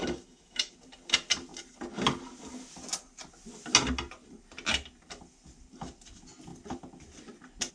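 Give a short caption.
Irregular clicks, taps and knocks of small bolts, nuts and a flat mounting bracket being handled and fitted together by hand.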